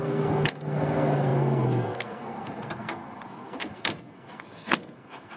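A motor vehicle's engine humming steadily, dipping slightly in pitch as it fades out about one and a half seconds in. Several sharp clicks follow from the car's door and its hardware being handled.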